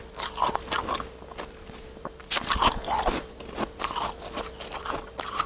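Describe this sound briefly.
Fluffy freezer frost crunching in crisp, irregular crackles as it is bitten and chewed, over a faint steady hum.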